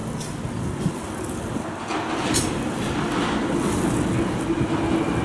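London Underground 1996-stock tube train approaching the platform, growing steadily louder, with a steady hum coming in about one and a half seconds in and a few sharp clicks of the wheels over the track.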